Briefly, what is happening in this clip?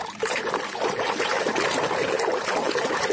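A hand swishing and scrubbing through a tub of muddy water while washing toys, with continuous splashing and sloshing.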